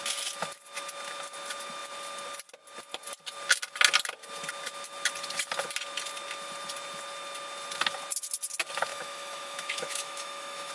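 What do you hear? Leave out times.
Fast-forwarded sounds of floor tiling: a rapid, uneven stream of scraping and rubbing with scattered clicks and knocks as tiles and plastic levelling clips are handled.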